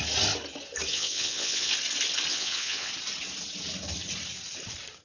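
Water running from a tap into a sink: a steady rush that dips briefly about half a second in and then stops abruptly near the end.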